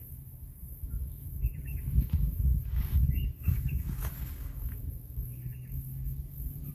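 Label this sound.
bird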